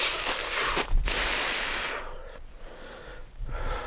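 A person breathing hard close to the microphone: a long breathy rush for about two seconds, then quieter.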